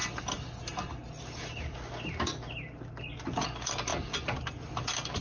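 Hand ratchet wrench clicking, with metal clinks of the socket being fitted onto the brake caliper bracket bolts; the clicks are irregular and sharp.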